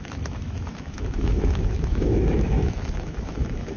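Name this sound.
ambient rumble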